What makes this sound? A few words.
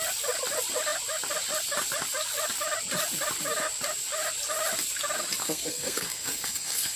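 chicken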